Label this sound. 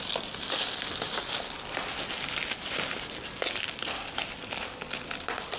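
plastic wrap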